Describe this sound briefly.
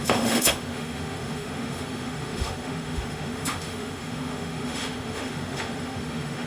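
Tableware clinking.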